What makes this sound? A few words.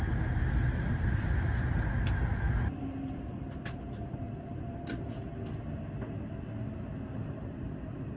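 train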